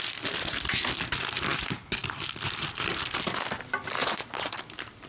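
Plastic and paper packaging crinkling and tearing as it is unwrapped by hand: a dense run of irregular crackles, louder in the first two seconds.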